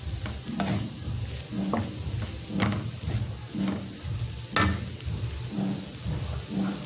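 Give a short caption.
Wooden spatula repeatedly scraping and turning flaked milkfish sisig in a hot metal wok, with a steady sizzle of frying underneath.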